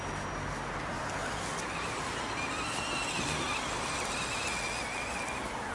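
Radio-controlled scale crawler's small electric motor and gears whining faintly as it creeps through grass. The wavering whine comes in about two seconds in and fades near the end, over a steady low background hum.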